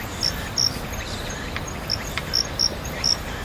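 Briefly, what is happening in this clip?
Outdoor ambience: a steady faint hiss with short, high chirps in quick runs of three to five, repeating several times.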